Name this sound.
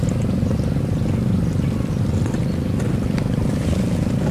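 engine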